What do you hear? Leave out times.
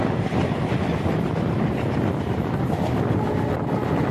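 Running noise of an express train coach at speed, heard at an open door: a steady rush of air and wheels on rail.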